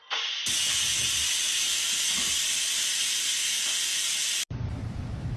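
A loud steady hiss starts about half a second in and cuts off suddenly about four and a half seconds in. After it comes a lower, rougher noise with a hum.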